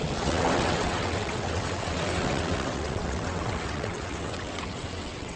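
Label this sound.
ocean waves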